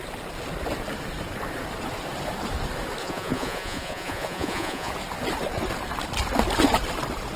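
Sea water washing and trickling over shoreline rocks, a steady hiss, with a couple of faint knocks about six and a half seconds in.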